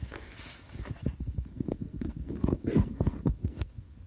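Stiff card pages of a pop-up book being turned: a soft sliding hiss at first, then a run of light taps and knocks as the cardboard pop-up folds and the page lands, loudest about three seconds in.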